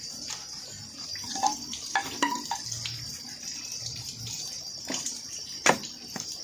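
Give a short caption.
Scattered hollow knocks and taps of green bamboo poles and crosspieces being handled and fitted together, over a steady high-pitched hiss.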